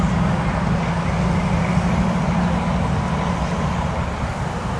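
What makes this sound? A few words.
vehicle engine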